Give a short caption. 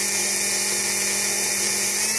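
Small electric fan motor running with a steady hum.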